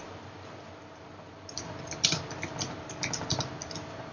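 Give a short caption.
Computer keyboard being typed on in quick, irregular runs of keystrokes, with short pauses between words.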